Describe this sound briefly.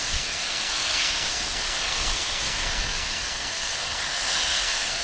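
Loud, steady hiss of steam escaping from a Hunslet saddle-tank steam locomotive, with no exhaust beat.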